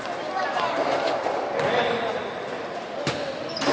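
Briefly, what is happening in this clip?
A basketball bouncing on a hardwood gym floor amid spectators' chatter, echoing in a large gymnasium.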